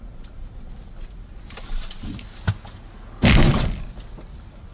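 A vehicle collision: one loud impact about three and a half seconds in, fading over about half a second, over a steady low road rumble, with two smaller knocks shortly before it.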